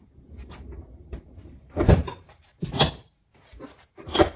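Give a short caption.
Plywood mobile table-saw cart on casters rolled over a concrete floor and knocked into place under a workbench: a low rolling rumble.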